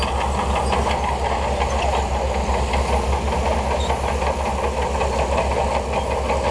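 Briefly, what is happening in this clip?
Shantui crawler bulldozer's diesel engine running steadily under load while pushing sand, with the dense, rapid clatter of its steel tracks.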